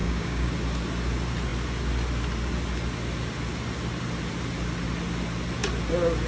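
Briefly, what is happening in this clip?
A steady low mechanical hum with an even hiss, like a fan or air conditioner running.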